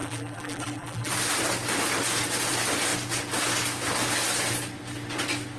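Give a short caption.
Rustling, knocks and door sounds of groceries being put away, over a steady low hum.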